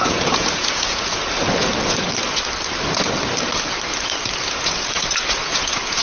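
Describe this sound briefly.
Campfire of dry sticks crackling.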